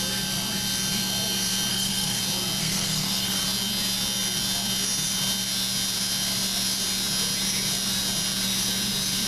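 Steady electric buzzing hum from a failing refrigerator: the strange noise that is the sign it is dying.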